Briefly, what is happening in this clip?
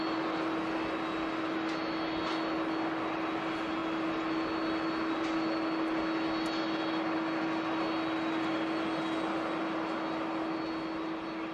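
Jet engines of a Boeing 737-800, its two CFM56 turbofans, as the airliner rolls along the runway.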